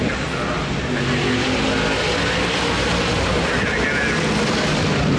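Steady engine drone, with a low hum that shifts slightly in pitch over a wash of general noise.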